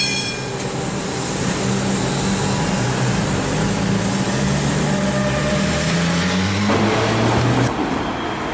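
The level crossing's original Westinghouse bells ring in a fast, even rhythm and stop under half a second in. An electric suburban train then rumbles past, its low motor hum falling slowly in pitch and fading near the end.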